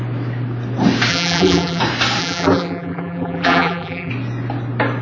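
Dishwashing at a kitchen sink: water from the tap rushes briefly, and dishes knock against each other and the sink a few times, over a steady low hum.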